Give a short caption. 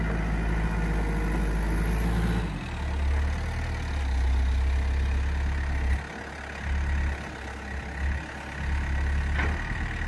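A heavy vehicle engine running at low revs, its low rumble swelling and easing off several times.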